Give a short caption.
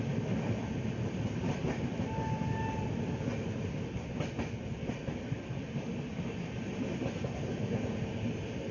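Passenger train running along the track, heard from inside a coach at an open window: a steady rumble of wheels on rails with scattered clicks over rail joints. A high whistling tone comes and goes several times.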